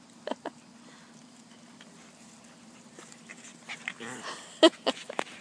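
Eight-week-old puppies whimpering softly close to the phone, with a few sharp knocks as they mouth at it. There are two light clicks about half a second in, then a quiet stretch, then whimpers and knocks near the end, the loudest knock about four and a half seconds in.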